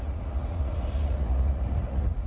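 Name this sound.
vehicle horn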